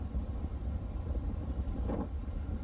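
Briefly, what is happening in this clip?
Car ferry's engines and propellers running with a steady low rumble as the ship manoeuvres alongside its berth.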